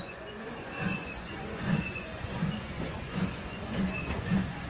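A steam locomotive pulls its coaches out of a station, its exhaust beats coming regularly and quickening as the train gathers speed. Thin squeals from the wheels sound over the rumble of the coaches rolling past.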